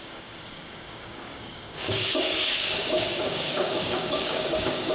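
Vertical Tangye steam engine, run on compressed air, starting up as its valve is opened about one and a half seconds in: a loud hiss of air, then a rhythmic beat of the engine's strokes, a little over two a second and quickening. The engine is running for the first time in over 35 years.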